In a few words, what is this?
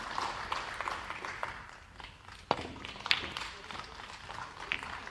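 snooker balls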